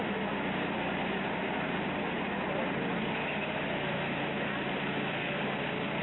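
Multitek firewood processor's engine running steadily under load, a loud continuous mechanical drone with a steady low hum.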